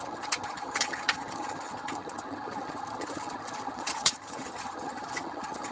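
Motorcycle helmet cheek pad being fitted and pressed into its snaps: scattered sharp plastic clicks and handling rustle, the loudest click a little after three and a half seconds in, over a steady background hum.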